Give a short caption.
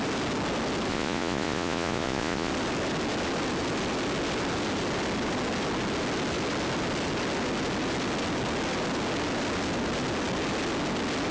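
Loud, steady rush of wind on the microphone with engine and road noise underneath, from a vehicle cruising at highway speed, most likely the camera rider's own motorcycle.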